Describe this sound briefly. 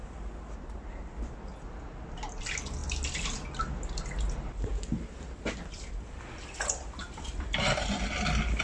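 Pond water splashing and dripping as a hand net is swept through a garden pond.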